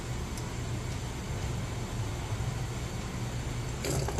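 Steady low mechanical hum of equipment running in the background, with one sharp clank of a hand tool about three and a half seconds in.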